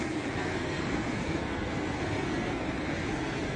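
Jet airliner's engines heard from the ground as a steady, even roar, with the hiss of surf and wind underneath.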